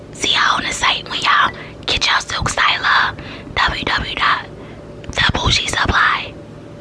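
A woman whispering close to the microphone in several short phrases, with a few sharp clicks among them.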